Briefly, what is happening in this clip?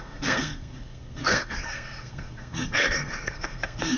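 A man laughing breathily, in a string of short wheezing bursts of laughter.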